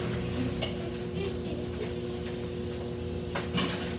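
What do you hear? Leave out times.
Dishes and cutlery clattering in a kitchen sink, with a few sharp clinks, over a steady hum.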